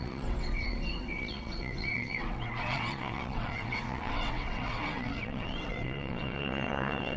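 A flock of birds calling in flight, many short calls overlapping one another, over a low steady drone.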